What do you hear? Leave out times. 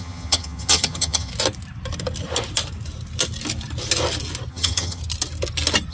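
Irregular clicks, scrapes and knocks of a putty knife prying at a pickup truck side mirror's plastic housing and glass.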